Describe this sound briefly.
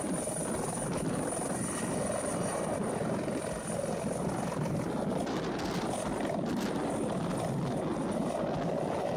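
Turbine rescue helicopter hovering low and lifting away: a loud, steady rotor wash with a thin, high turbine whine held over it.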